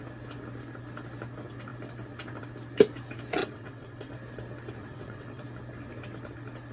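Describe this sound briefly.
Scattered clicks and light knocks of a plastic scoop against a plastic sugar jar and the rim of an aluminium pot as sugar is spooned into carrot kheer.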